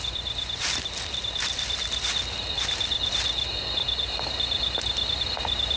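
Crickets chirping in a fast, steady pulse, with scattered knocks of horse hooves and a man's footsteps. The sharpest knock comes about half a second in.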